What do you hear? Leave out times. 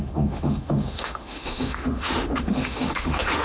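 Close-miked eating sounds: fried eggs bitten and chewed, with many short mouth clicks and smacks throughout.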